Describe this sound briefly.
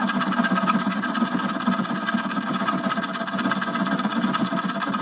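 Hand file rasping on a steel rifle barrel, cutting a dovetail notch for the front sight.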